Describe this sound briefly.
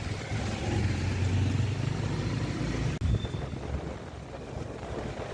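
Street traffic on a rain-wet road.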